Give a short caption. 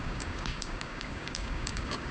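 Wood campfire crackling: irregular sharp pops and snaps over a steady hiss.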